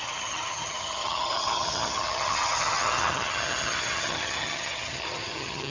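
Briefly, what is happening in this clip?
Märklin H0 Krokodil model locomotive, converted to an ESU permanent-magnet motor, running along the track with a mechanical whir of motor, gears and wheels.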